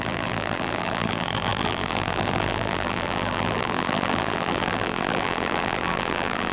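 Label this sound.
traffic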